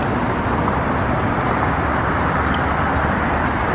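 Steady outdoor street noise with a low rumble.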